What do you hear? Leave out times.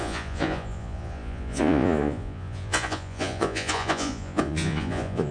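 Xiangqi pieces clacking down onto and sliding across a wooden board as moves are made, a few sharp separate clacks.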